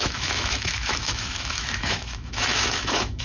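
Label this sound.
slime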